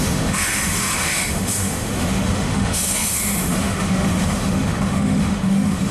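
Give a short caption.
Coal train's freight cars rolling past: a steady rumble of steel wheels on rail.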